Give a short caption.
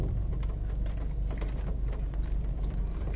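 Steady low rumble inside a car.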